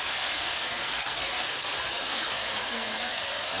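Large-scale model train running on outdoor garden track: a steady, even rushing noise from its wheels and motor.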